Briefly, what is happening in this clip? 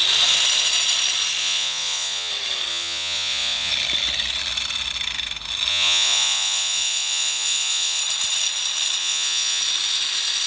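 Corded angle grinder with a cutting disc cutting through a masonry block: a loud, steady high whine with the grind of the disc in the stone.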